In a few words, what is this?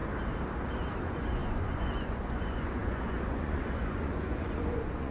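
city traffic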